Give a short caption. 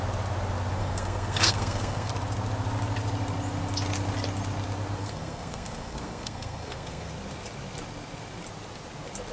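Outdoor ambience.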